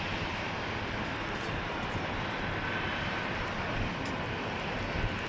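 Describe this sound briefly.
Boeing 777-300ER's twin GE90 jet engines running steadily at taxi power as the airliner taxis in after landing.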